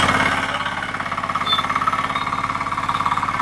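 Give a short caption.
Small engines of walk-behind power tillers running steadily under load as their rotary tines churn through soil.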